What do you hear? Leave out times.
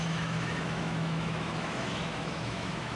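Steel spoon clinking against a stainless steel pot of kheer.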